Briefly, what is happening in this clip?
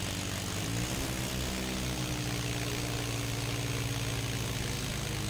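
Diesel tractor engines running steadily, a heavy low drone.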